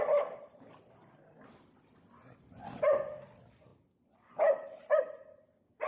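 Dog barking: loud single barks and quick pairs, spaced a second or more apart.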